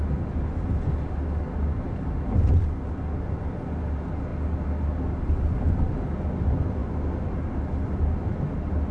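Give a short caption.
Steady low road and tyre rumble inside the cabin of a Waymo Jaguar I-PACE electric car driving along, swelling a little now and then.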